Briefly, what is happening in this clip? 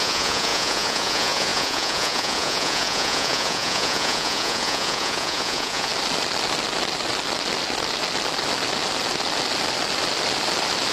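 Steady rain falling on wet ground and standing water.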